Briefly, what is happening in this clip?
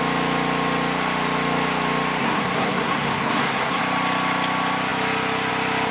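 Portable generator's small gasoline engine running steadily on jet fuel.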